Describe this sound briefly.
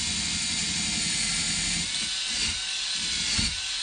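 DeWalt cordless drill spinning a wire wheel brush against a battery cable's ring terminal, scrubbing the corrosion off. A steady motor whine with a scratchy hiss of the wire bristles on metal.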